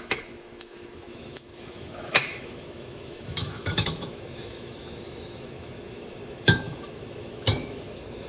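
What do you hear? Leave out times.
Kitchenware clinking and knocking now and then as bowls and utensils are handled around a wok.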